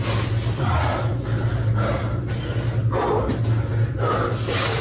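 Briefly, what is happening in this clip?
A man breathing hard and fast under exertion during burpees and squats, with short, sharp breaths one after another and a few thuds as his hands and feet land on the floor.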